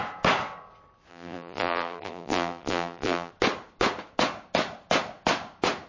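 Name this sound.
hammer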